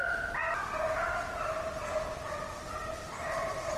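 A pack of deer-running hounds baying in chorus on a deer's trail: long, drawn-out notes that overlap and carry on without a break.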